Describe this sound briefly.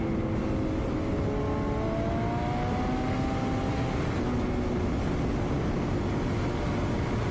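Superbike engine running at highway speed under a steady rush of wind, its note drifting slowly up and down with the throttle.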